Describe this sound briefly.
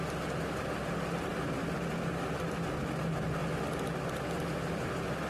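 Steady low hum with hiss, background noise picked up by the recording microphone, with a few faint clicks.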